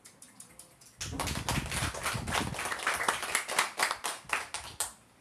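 A small group of people applauding: a few scattered claps at first, then about four seconds of brisk clapping that stops abruptly.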